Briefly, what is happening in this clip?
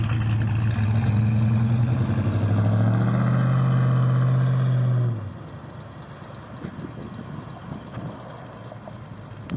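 Engine of a 1941 Ford Sedan Delivery street rod pulling away, its pitch climbing slightly as it accelerates.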